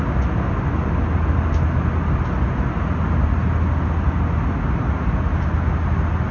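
Steady aircraft cabin ambience inside an Airbus A320: a low hum under an even rush of air from the cabin ventilation.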